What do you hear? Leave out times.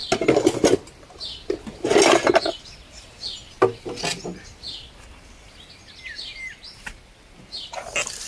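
Dishes and glasses clinking in a plastic washing-up basin.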